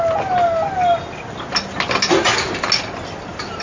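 Hand-cranked gear winch of a manual railway level crossing gate being worked: a falling whine repeats about twice a second and stops about a second in. Then come a run of sharp metallic clicks and clanks from the gears and lever.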